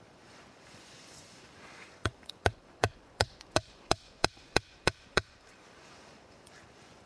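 Hatchet chopping a small piece of wood on a board: about eleven sharp blows, roughly three a second, starting a little over one and a half seconds in and stopping a little past the middle.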